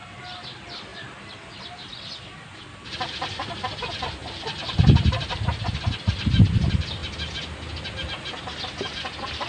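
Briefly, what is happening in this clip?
A hand carving tool cutting and scraping into a wooden butt stock in quick repeated strokes as a carved groove is deepened.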